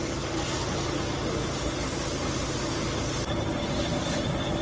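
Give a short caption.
Workshop machinery running steadily, a continuous mechanical noise with a constant whine on top.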